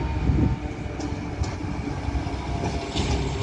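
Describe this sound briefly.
Diesel railcars running at a railway station: a steady engine rumble with a low hum.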